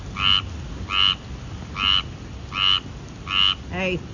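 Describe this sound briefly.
A tree frog calling.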